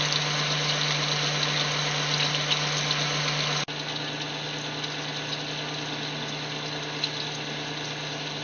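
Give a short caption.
Oil sizzling and crackling as tortilla triangles fry in a pan into low-carb tortilla chips, over a steady low hum.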